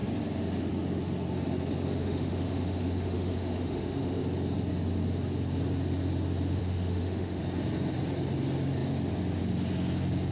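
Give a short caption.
Decanter centrifuge in a mobile container unit running steadily: a continuous machine hum with a constant high whine on top.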